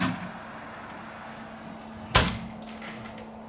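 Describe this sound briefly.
Glass door of a mobile-phone drying cabinet being shut.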